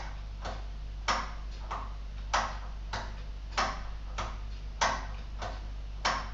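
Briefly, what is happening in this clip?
Escapement of a LEGO Technic mechanical clock ticking.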